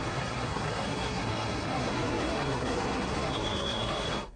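Steady, loud rushing noise on a live reporter's audio line that fails to connect. A brief high tone sounds a moment before the noise cuts off suddenly near the end.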